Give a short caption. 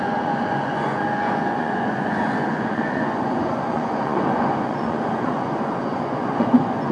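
Onboard running sound of a JR East E233 series electric train, heard inside motor car MoHa E233-1023.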